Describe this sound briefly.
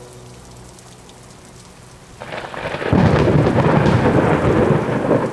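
Thunderstorm: a soft rain hiss.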